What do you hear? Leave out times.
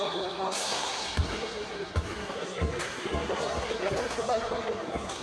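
Basketball bouncing on a wooden indoor court during a game, with a few sharp bounces, amid players' indistinct voices.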